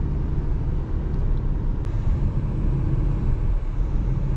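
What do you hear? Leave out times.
Steady low rumble of a car driving, heard inside the cabin: road and engine noise.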